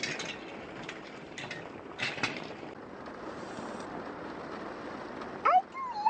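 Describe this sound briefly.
Steady rain falling onto a wooden deck and the ground, with a few sharper taps of drops.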